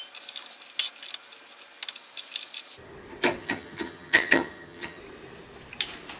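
Scattered light metal clicks and clinks of pliers gripping and working a small gear on an electric motor's shaft held in a vise, with a cluster of louder knocks around the middle.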